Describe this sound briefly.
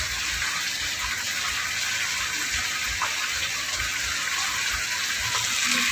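Pekasam fish frying in oil in a wok.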